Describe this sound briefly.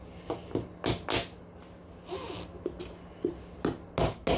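Sharp metallic strikes of a hammer tapping on metal while the rear hub motor bearings of a Segway Ninebot G30 Max are replaced.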